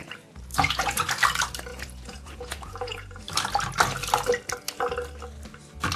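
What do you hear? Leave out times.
Water running from a tap and splashing in several irregular bursts as a face is rinsed after shaving, washing off the product applied to the shaved skin.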